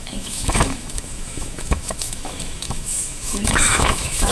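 Sheets of paper and a pen being handled close to the microphone: light rustling and small clicks, with one sharper knock about three quarters of the way through.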